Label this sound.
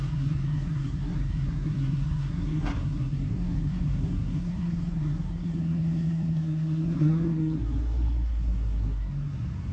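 car engine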